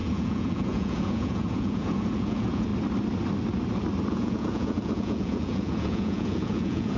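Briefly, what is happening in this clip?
Vehicle engines running steadily.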